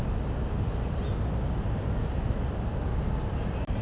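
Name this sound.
ambient noise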